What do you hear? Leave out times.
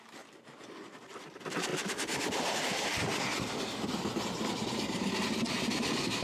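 A heavy corrugated cardboard case being handled and opened.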